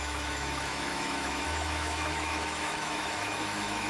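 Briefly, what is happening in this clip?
Electric hand mixer whisking eggs in a glass bowl.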